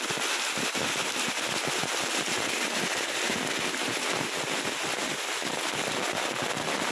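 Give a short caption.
Heavy rain falling steadily, a dense patter of drops hitting surfaces.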